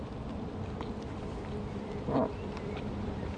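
A faint, steady buzzing hum of a flying insect. About two-thirds of the way through there is one short 'mm' from a man's voice as he eats.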